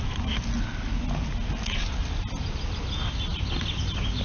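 Low-tack masking tape being peeled slowly off the sand-textured gloss paint of a narrowboat's steel gunwale: faint ticks as it lifts, with one sharper click about one and a half seconds in.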